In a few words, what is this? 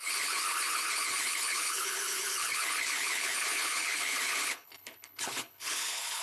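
drill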